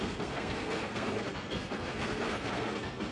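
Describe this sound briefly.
New York City Subway train running on elevated steel track: a steady, loud rumble of wheels on rail with rapid clattering clicks.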